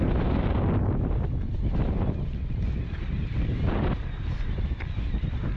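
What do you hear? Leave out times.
Wind buffeting the microphone, over the tyre roll and rattle of an electric mountain bike riding a rocky trail, with a few louder knocks as it goes over stones.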